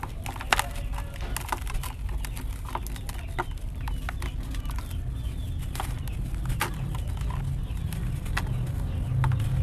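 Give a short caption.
Dry sand-cement chunks crunching and crumbling between fingers, with irregular gritty crackles and the odd sharper crack as pieces break, and powder pouring back into the bowl.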